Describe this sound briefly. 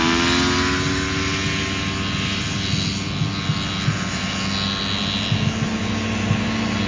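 Fisher FP-505 Skeeter ultralight's small engine and propeller droning steadily.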